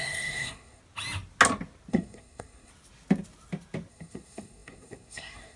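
Wire fridge shelf being fitted back into the plastic runners of a caravan fridge: a short high squeak at the start, then a series of clicks and knocks of metal on plastic, the loudest about one and a half seconds in.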